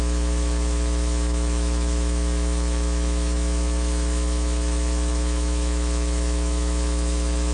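Steady electrical hum with a stack of even overtones under a constant hiss, unchanging throughout.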